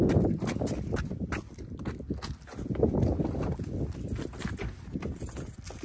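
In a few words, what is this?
wind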